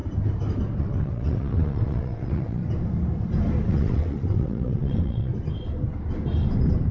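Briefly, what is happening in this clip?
Bus engine and road noise heard from inside the moving bus, a steady deep rumble.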